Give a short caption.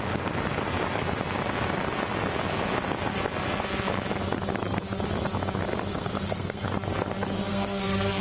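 FPV drone's electric motors and propellers, heard close up from its onboard camera: a steady whine from the spinning props.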